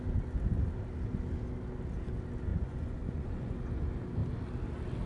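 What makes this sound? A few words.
wind noise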